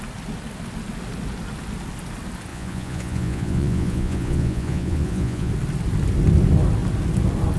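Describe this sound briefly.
A steady downpour of rain with rolling thunder.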